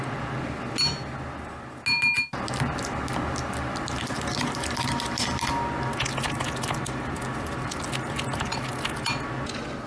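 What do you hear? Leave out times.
Wooden spoon stirring and mashing soft sweet potato with soy milk and syrup in a ceramic bowl: irregular light clicks and scrapes of the spoon against the bowl.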